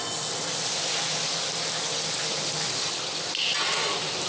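Sliced onion and dried red chilies sizzling in hot oil in a large steel cooking kettle, a steady frying hiss. About three and a half seconds in there is a sharp knock, then a brief louder burst of sizzling.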